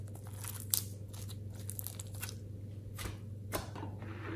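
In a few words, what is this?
slime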